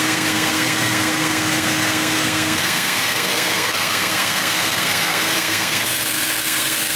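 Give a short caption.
Large log band sawmill running, its blade sawing through a log on the carriage: a steady sawing hiss over a machine hum.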